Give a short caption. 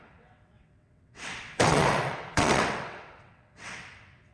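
Gunshots on an indoor shooting range, each ringing out in the hard-walled room.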